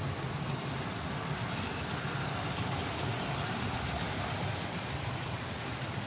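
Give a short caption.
OO gauge model trains running on the layout's track.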